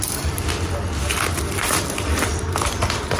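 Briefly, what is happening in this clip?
Small scissors snipping through a kraft paper padded mailer: a string of sharp, separate cuts, with the envelope's paper crinkling in the hands between them.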